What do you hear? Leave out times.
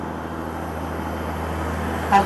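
Heavy truck engine drone growing gradually louder.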